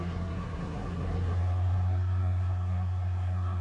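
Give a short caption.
Boat engine running steadily with a low drone, heard from on board.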